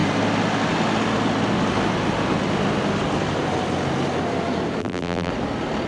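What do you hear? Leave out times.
2022 John Deere 5075E tractor's three-cylinder turbo diesel running as it drives and works the loader.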